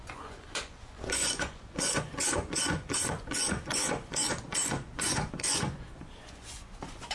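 A motorcycle scissor jack being cranked with a ratchet to raise the bike higher, giving about a dozen even ratcheting strokes, two or three a second, which stop about five and a half seconds in.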